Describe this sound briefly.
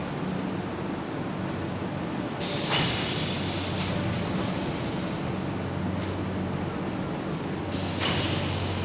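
Polystyrene foam plate forming machine running with a steady mechanical hum.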